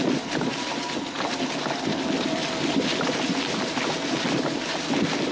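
High-speed mobility scooter riding over an off-road pine-needle forest trail: its tyres crackle and rattle over the ground with a constant run of small clicks and knocks. A faint steady whine runs underneath.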